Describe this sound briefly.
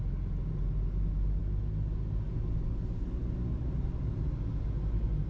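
Ford EcoSport cabin noise while driving: a steady low rumble of engine and tyres on the road.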